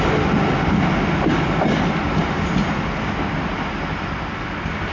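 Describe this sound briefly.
Great Western Railway Class 800 train running past close by, its wheels rumbling and clacking over the rail joints. The sound fades steadily as it draws away.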